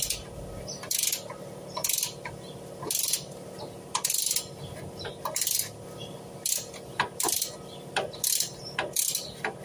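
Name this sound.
ratchet wrench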